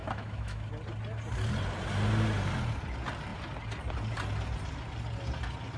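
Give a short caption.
Toyota pickup's engine running steadily at low revs while crawling over rock, rising briefly a few times, with scattered light clicks and knocks.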